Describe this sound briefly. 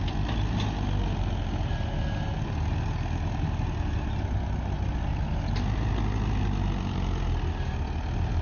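Tractor diesel engines, the Mahindra 475 DI's and the towing tractor's, running steadily under load as they work to free the Mahindra and its trolley from the sand.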